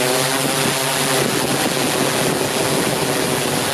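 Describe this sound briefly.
Steady whine of a drone's propellers, its pitch wavering.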